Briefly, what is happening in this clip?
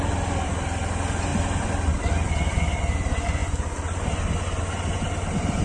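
Motorcycle engine running steadily under way, with tyre and wind noise on a dirt road.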